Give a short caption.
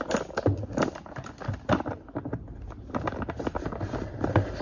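A run of irregular light clicks and taps.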